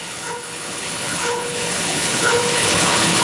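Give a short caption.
Four-flute end mill side-milling hardened 50 HRC medium-carbon steel at 7,200 RPM on a CNC mill: a dense, hissy cutting noise, strongest in the highs.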